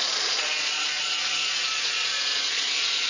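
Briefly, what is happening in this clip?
Bosch angle grinder with a 60-grit disc running under load, grinding rust pits out of the steel of an old Plumb axe head: a steady, loud grinding noise with a high whine.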